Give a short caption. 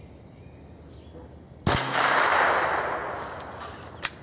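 A single .22LR rifle shot from a Keystone Sporting Arms Crickett single-shot bolt-action rifle.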